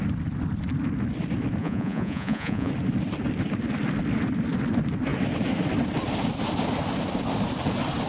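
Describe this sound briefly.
Wind buffeting the microphone as it moves fast down a rough gravel track: a steady, heavy low rumble, with a fainter rattle and crunch of tyres over stones.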